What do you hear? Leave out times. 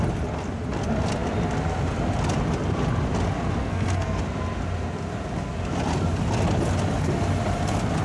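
Car driving slowly over a rough gravel dirt track: the engine runs steadily while the tyres crunch over stones, with frequent knocks and rattles from the bumps.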